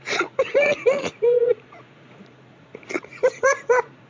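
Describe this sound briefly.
A man laughing hard in high-pitched, squealing, wheezy bursts: three fits of laughter with short quiet gaps between them, over a steady low hum.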